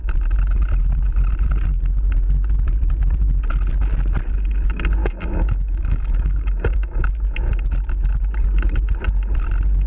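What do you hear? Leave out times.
Loud, steady wind rumble on a camera microphone riding along on a mountain bike, mixed with the rattle and small knocks of the bike over the bumpy dirt trail.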